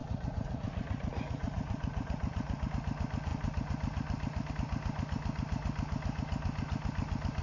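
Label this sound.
engine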